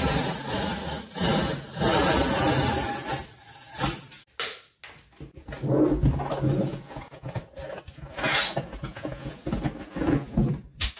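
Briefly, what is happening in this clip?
Cardboard shipping box being opened by hand: packing tape peeled and torn and cardboard flaps rubbed.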